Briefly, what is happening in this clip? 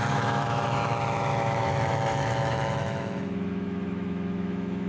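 Powered parachute engine and propeller running as the craft flies past.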